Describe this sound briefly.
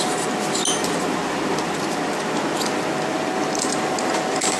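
A few light metallic clicks and taps as the two halves of a stainless steel thumb-push pepper mill are twisted and handled apart.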